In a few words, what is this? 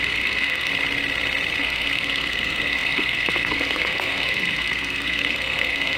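film projector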